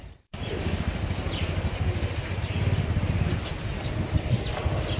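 Outdoor ambience: wind rumbling on the microphone, with a few short, high bird chirps scattered through it.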